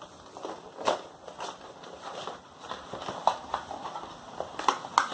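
Cardboard product box being opened and handled by hand: a lid lifted off a gift box, with irregular taps, scrapes and rustles, the sharpest knocks about a second in and near the end.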